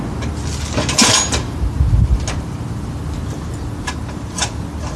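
Tools and hardware being handled in the shop: a brief clatter about a second in, then a dull thump and a few faint clicks.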